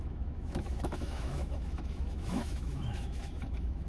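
Steady low rumble of a car's engine idling, heard from inside the cabin, with faint rustling of a cardboard box and plastic wrapping being handled.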